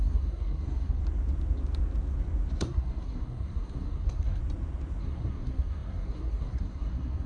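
Steady low rumble with one sharp click about two and a half seconds in.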